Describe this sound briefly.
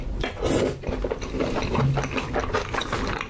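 Close-miked eating sounds: steady wet chewing and biting.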